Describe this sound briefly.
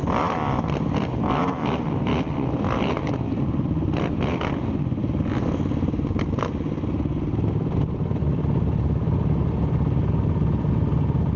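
Race quad engines idling at a motocross start gate, a steady loud running, with short sharp clicks and knocks scattered through it.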